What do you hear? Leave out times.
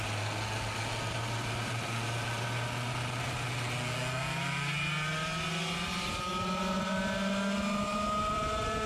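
Onboard sound of a 100cc two-stroke kart engine at racing speed.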